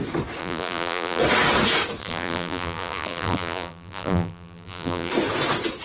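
Rustling and handling noise as the speaker's power cables and their packaging are handled, with a few light clicks and one sharper knock about four seconds in.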